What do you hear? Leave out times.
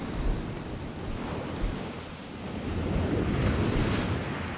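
Sea waves washing in the surf, with wind buffeting the microphone in low rumbling gusts.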